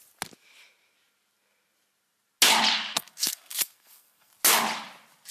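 Two shotgun blasts about two seconds apart, each dying away over most of a second and followed by a few sharp clicks.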